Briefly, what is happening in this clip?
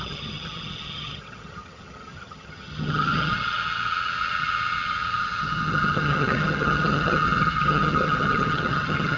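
Underwater sound of a scuba diver's exhaled bubbles rushing from the regulator in two long bursts.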